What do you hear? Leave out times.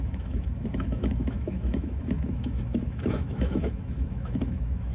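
Handling noise as a plastic inline duct fan and its 3D-printed mounting parts are pushed into place against a wooden joist: scraping, rustling and small knocks and clicks over a low steady hum.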